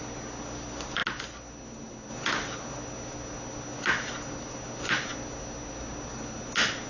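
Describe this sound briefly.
Knife slicing a kiwi fruit and tapping down on a plastic cutting board.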